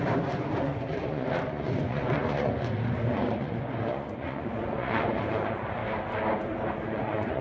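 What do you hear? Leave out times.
Fighter jet engine roar as the jet flies past, loud and steady.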